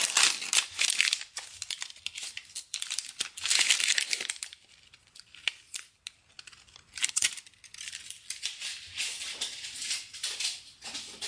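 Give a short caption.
Paper protective wrap being peeled and torn off an Apple USB-C power adapter: irregular crinkling and tearing rustles.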